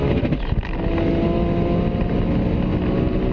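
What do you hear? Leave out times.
Toyota Supra with a big single turbo accelerating flat out at high speed, heard from inside the cabin. The engine note climbs in pitch through the gears.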